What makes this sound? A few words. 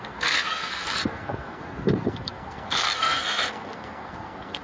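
impact driver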